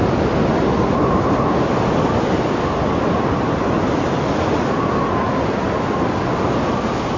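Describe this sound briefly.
Heavy storm surf: a steady rush of large waves breaking and churning over sand and rocks, with wind blowing across the microphone.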